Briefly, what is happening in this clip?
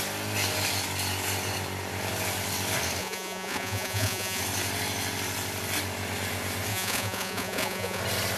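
Two petrol brush cutters running while cutting grass and weeds, their small engines droning steadily with the pitch rising and falling as the throttle and cutting load change.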